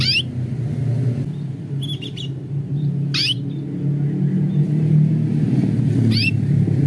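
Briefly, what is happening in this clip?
Domestic canary giving its 'cuit' contact call.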